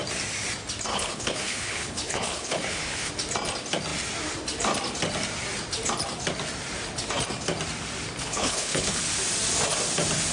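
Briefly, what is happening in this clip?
Automatic double-station headband KN95 mask-making machines running.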